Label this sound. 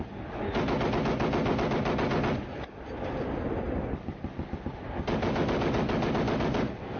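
machine gun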